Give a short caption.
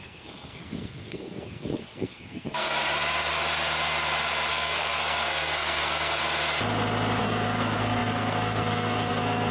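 Short irregular hissing bursts of a spray paint can marking the ground.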